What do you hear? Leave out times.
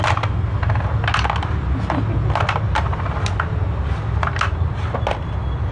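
Wooden pucks on a wooden sling-puck board, shot by its elastic bands and knocking against the board and each other in rapid, irregular clacks, over a steady low hum.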